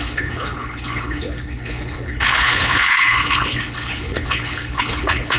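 Scented aroma beads poured out of a mold into a plastic cup: a rattling rush starting about two and a half seconds in and lasting about a second, then scattered small ticks as beads settle, over a steady low hum.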